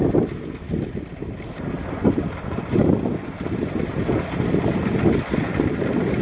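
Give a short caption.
Kubota DC70 rice combine harvester's diesel engine running under load while it cuts and threshes rice, with a steady machine drone and a rough, knocking clatter.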